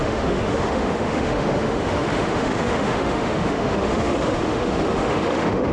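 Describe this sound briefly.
Small ocean waves washing in over reef rock and sand at the shoreline, a steady rushing that swells and eases, with wind buffeting the microphone.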